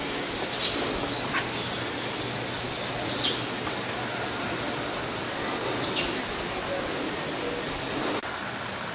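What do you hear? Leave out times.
Steady high-pitched insect chorus, a continuous shrill trill, with a few faint short chirps scattered over it.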